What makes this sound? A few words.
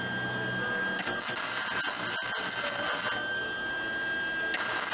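welder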